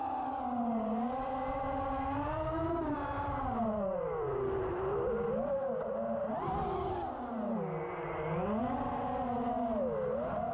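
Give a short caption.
Quadcopter drone motors and propellers whining, the pitch constantly rising and falling as the throttle changes through swoops and climbs.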